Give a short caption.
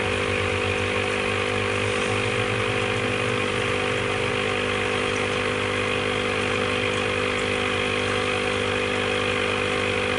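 Steady low electrical hum of a small motor, with several constant tones over a faint hiss, unchanging throughout.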